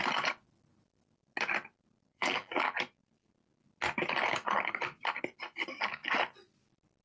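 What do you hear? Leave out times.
Rummaging through a cardboard box of laptop charger tip adapters: small plastic and metal connectors clattering against each other in irregular bursts.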